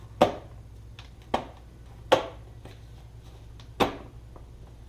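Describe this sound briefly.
Hard plastic motorcycle tail-section parts being handled and taken apart.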